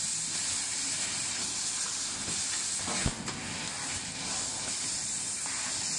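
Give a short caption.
1000 W fiber laser cutting machine cutting thin sheet metal: a steady high hiss of the assist gas jetting from the cutting head. A few sharp clicks are heard along the way.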